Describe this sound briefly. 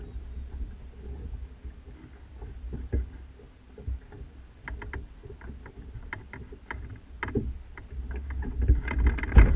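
Wind rumbling over a GoPro mounted at the top of a sailing kayak's mast, with irregular knocks and clicks from the rig.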